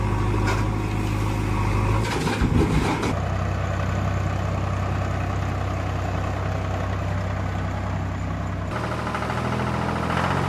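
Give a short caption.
A vehicle engine running steadily, its sound switching abruptly several times.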